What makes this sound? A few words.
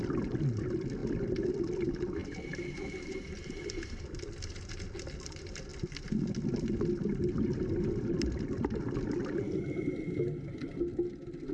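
scuba regulator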